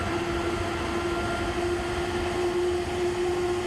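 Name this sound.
electric locomotive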